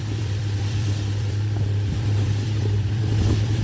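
Steady low drone of a moving vehicle, a constant hum under an even rushing noise.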